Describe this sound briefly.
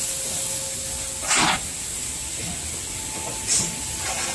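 Class 58 steam locomotive 58 311 standing and letting off steam.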